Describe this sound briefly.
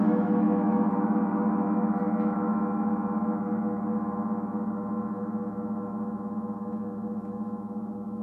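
Paiste Saturn planetary gong, tuned to D at 147.85 Hz, ringing in a long sustained wash of overlapping tones.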